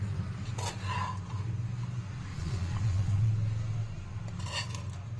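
A steel spoon scrapes and clinks against a ceramic jar while scooping out pickle: a couple of short knocks about half a second in and again near the end. Under it runs a steady low hum.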